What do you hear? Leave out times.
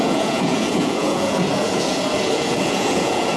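Seibu 9000 series electric commuter train pulling into the platform.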